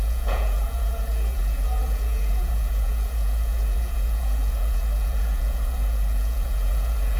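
Steady low hum with a faint hiss underneath; no other event stands out. It is the background of the broadcast audio during a gap between speakers.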